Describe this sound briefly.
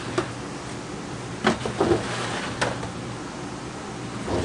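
Metal baking trays clanking and scraping as they are slid onto the deck of a commercial deck oven and the oven door is handled: irregular knocks and scrapes.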